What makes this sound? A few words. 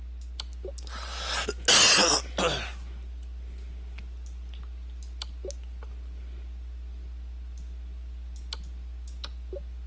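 cough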